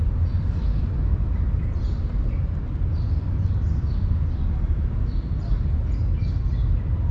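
Cat crunching dry kibble, a string of short crisp crunches at an irregular pace, over a steady low rumble.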